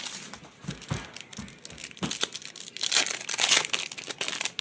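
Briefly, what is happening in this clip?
Foil wrappers of Bowman Chrome baseball card packs being torn open and crinkled by hand, in irregular bursts of crackling, with a few soft knocks of handling.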